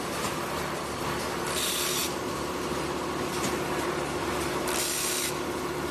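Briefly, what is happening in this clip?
Automatic mesh-sack cutting and sewing machine running: a steady mechanical hum and rattle.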